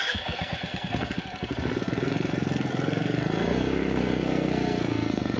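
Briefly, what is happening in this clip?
A sharp click.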